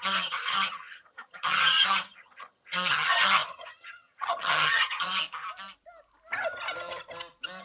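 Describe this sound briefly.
Domestic geese honking loudly and over and over, several birds calling over one another.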